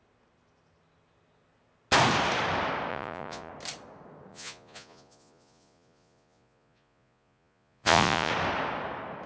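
Two rifle shots from a Mosin-Nagant bolt-action carbine in 7.62×54R, about six seconds apart, each with a long echo rolling away over several seconds and a few sharp clacks after it.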